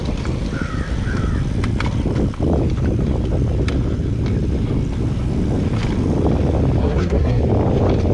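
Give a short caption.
Mountain bike rolling along dirt singletrack.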